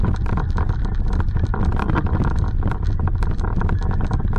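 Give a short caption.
Loud, steady low rumble with a constant crackle: wind and handling noise on the microphone of a camera carried at walking pace.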